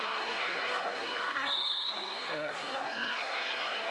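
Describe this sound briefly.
Many overlapping voices talking and shouting in a large, echoing gymnasium, with no single voice standing out.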